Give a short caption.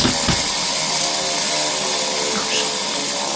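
Fidget spinner whirring as it spins on a laminate floor, a steady whir that slowly fades as it winds down.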